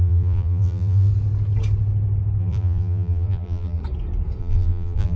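Low, steady rumble of a car driving slowly, heard from inside the cabin, with a few faint clicks.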